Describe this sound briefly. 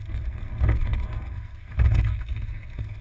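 Single scull being rowed at a steady pace.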